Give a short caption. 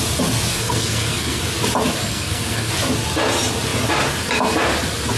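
A spatula stirring chunks of pumpkin through frying onions in a metal pot: scrapes and knocks against the pot over a light sizzle and a steady low hum.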